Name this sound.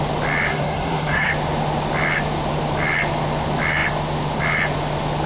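duck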